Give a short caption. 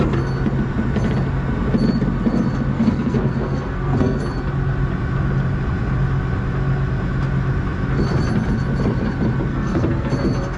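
Flatbed tow truck's engine running steadily.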